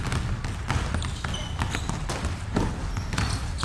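Several basketballs dribbled at once on a wooden gym floor, making quick, irregular, overlapping bounces, with a few short high sneaker squeaks.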